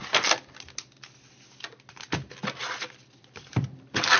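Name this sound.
card pack wrapper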